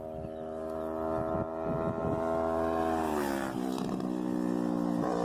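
Yamaha R3 motorcycle's parallel-twin engine through an M4 Street Slayer slip-on exhaust, riding past at steady throttle. The note builds as the bike approaches, drops in pitch as it passes about three seconds in, then carries on as it pulls away, with a brief dip and rise in the note near the end.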